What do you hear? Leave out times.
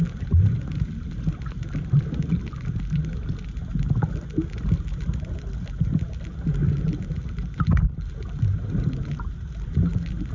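Underwater water noise heard through a submerged microphone while snorkelling.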